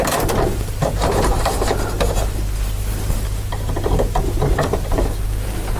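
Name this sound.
LEGO bricks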